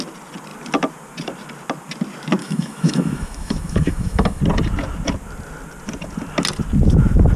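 Light plastic clicks and taps as a replacement centre brake light is handled and pressed onto a car's tailgate, with a few sharper clicks near the end as it is pushed into place. A low rumble comes in over the last second or so.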